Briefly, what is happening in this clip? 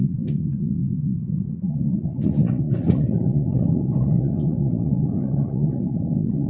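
Car running at low speed, heard inside the cabin: a steady low rumble of engine and road noise.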